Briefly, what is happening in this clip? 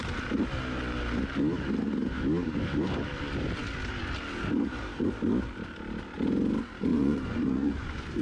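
Dirt bike engine revving up and easing off again and again as it is ridden along a trail, with short knocks and clatter from the ride.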